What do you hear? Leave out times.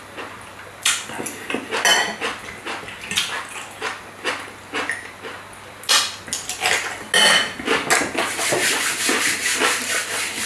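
A metal fork clinking and scraping against a ceramic salad bowl: a handful of sharp clinks.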